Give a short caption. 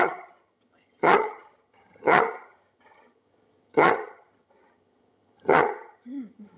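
Greater Swiss Mountain Dog barking.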